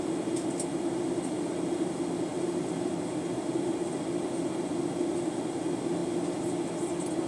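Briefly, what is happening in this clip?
Steady cabin noise of a Boeing 737-900ER in flight on descent: its CFM56-7B engines and the airflow make an even, unchanging hum with a strong low drone and a faint high whine.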